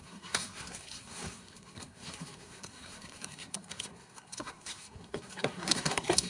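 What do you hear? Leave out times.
Nylon harness webbing and plastic buckles being handled and pulled through the slots of a molded plastic swing seat.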